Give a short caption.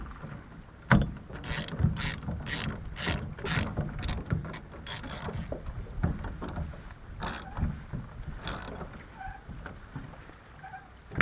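Ratchet wrench tightening the centre nut of a boat steering wheel onto its helm shaft, with a few metal knocks as the washer and nut go on.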